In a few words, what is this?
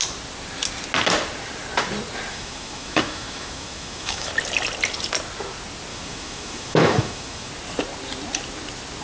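air nozzle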